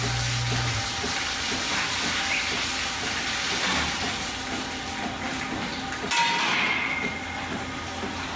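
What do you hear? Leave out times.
Milking parlour machinery: a steady hiss from the running milking system and ventilation fans.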